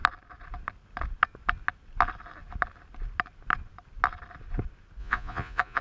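Footsteps of a hiker walking on a dry, dusty dirt-and-rock trail: a steady rhythm of about two steps a second, each a sharp crunch or click with scuffing in between.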